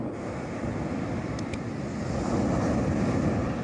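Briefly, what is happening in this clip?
Sea waves washing at the jetty.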